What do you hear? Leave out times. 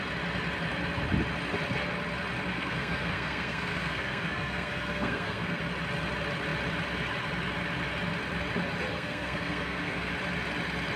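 Kobelco long-reach excavator's diesel engine running steadily as it works.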